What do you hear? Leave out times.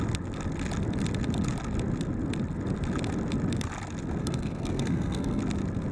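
Mountain bike riding fast over a dirt singletrack, heard from a camera mounted on the bike: heavy wind buffeting on the microphone and tyre rumble, with frequent small rattles and knocks as the bike hits bumps.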